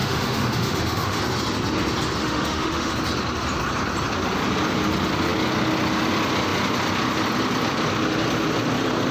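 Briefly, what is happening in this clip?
Harmeet combine harvester running, a steady loud drone of its engine and machinery.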